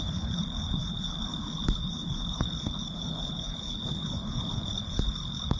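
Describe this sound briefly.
Crickets singing: a steady high trill with a faster pulsing chirp above it. A few sharp clicks are scattered through.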